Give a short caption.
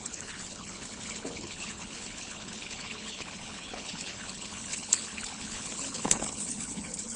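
Chicken curry boiling in a black iron kadai over an open fire.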